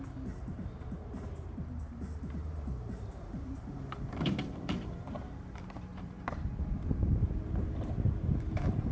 lippstadt, skateboarders
skateboard training area.
recorded june 23rd, 2008.
project: "hasenbrot - a private sound diary"